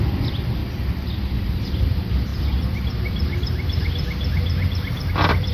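Outdoor background: a steady low rumble with a regular series of faint high chirps from a small animal, about four a second. A short burst of noise comes near the end.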